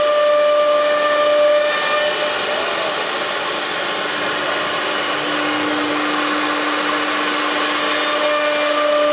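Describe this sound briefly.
Four-spindle CNC router cutting grooves in a wood panel: a steady spindle whine made of several held tones over a loud hiss of cutting.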